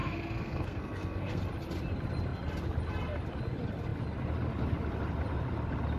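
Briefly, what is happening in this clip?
Bus stand traffic noise.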